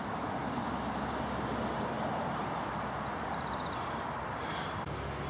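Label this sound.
birds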